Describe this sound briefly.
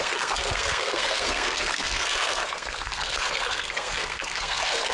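Steady rush of river water on the Dunajec.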